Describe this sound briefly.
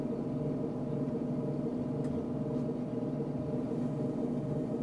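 Simulated aircraft engine drone from a flight simulator's sound system, held steady on final approach.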